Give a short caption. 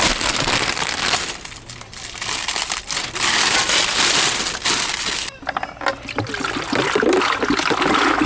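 Packaging crinkling.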